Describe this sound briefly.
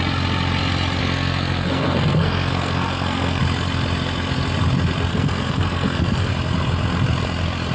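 Massey Ferguson 7235 tractor's three-cylinder diesel engine running at a steady speed under load while pulling a disc harrow.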